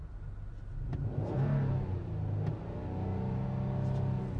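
2015 Ford Explorer's 3.5-litre V6 revved in Park, heard from inside the cabin. It rises about a second in, is held up for a few seconds, then falls back near the end.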